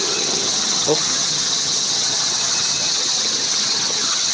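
Steady high-pitched drone of insects, such as cicadas or crickets, with one brief rising call about a second in.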